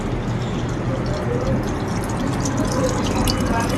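Top-loading washing machine filling with water: a steady run and drip of water, with a few faint ticks.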